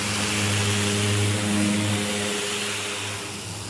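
Pressure washer running, its water jet hissing against a car body panel and blasting off paint softened in an alkaline paint-removal bath, over the machine's steady motor hum. The spray hiss eases a little about three seconds in while the hum carries on.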